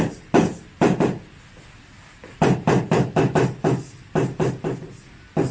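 Writing strokes tapping and scraping on the glass of an interactive touchscreen board as Chinese characters are written. About twenty short taps come in three quick runs, with pauses between them.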